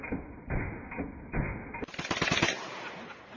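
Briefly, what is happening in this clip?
Gunshots in quick succession. First a semi-automatic pistol fires shot after shot, sounding muffled.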